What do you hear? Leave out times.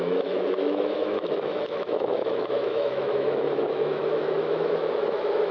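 Steady wind and road noise on a bicycle-mounted camera's microphone while riding in city traffic, with motor-vehicle engines passing close by.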